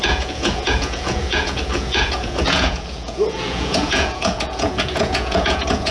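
Shop press forcing a front-wheel-drive wheel bearing into a steering knuckle, with a run of irregular sharp clicks and ticks as the press works and the bearing is driven in. A steady low hum runs underneath, and there is a short louder scrape a little past two seconds in.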